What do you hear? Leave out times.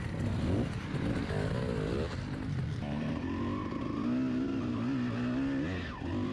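2001 Honda CR250's single-cylinder two-stroke engine heard from on board, revving up and down repeatedly.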